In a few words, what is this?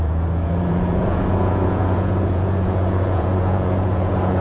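airplane engine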